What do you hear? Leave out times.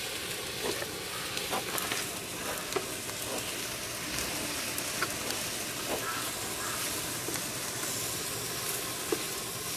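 Rice and onions frying in oil in a blackened pot, sizzling steadily, while a metal spatula stirs and scrapes against the pot.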